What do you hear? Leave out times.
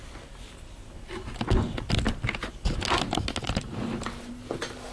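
Handling and movement noises close to the microphone.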